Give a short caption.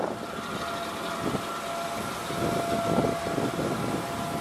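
Yale Veracitor 60VX forklift's engine idling, with a steady high whine over the low running sound.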